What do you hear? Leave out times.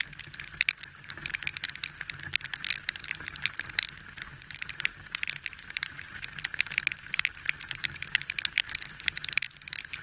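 Rain striking the camera as dense, irregular ticks over the steady hum of a Yamaha scooter's engine and the hiss of its tyres on the wet road.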